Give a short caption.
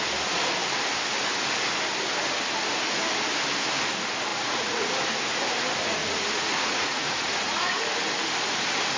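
Waterfall pouring down into a rock gorge: a loud, steady rush of falling water.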